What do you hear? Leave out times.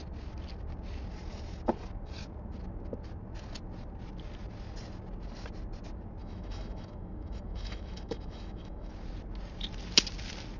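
Small steel trowel scraping and smoothing wet cement mortar in a foam mould, a run of short scrapes and light taps.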